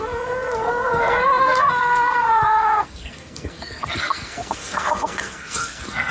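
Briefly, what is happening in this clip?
Black chickens calling.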